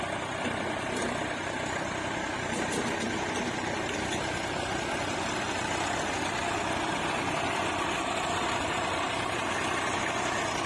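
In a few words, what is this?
tractor engine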